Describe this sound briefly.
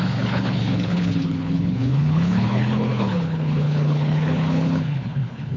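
4x4 SUV engines, a Jeep Grand Cherokee and a Lada Niva, revving hard while driving through deep mud and up a muddy slope.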